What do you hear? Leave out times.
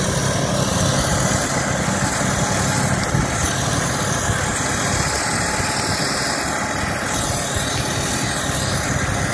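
Farm tractor's diesel engine running steadily while it drives a tractor-mounted spinner seed and fertilizer spreader across a field.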